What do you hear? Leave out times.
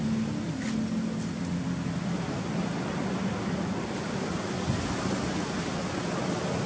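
Sea surf washing steadily over a rocky shoreline.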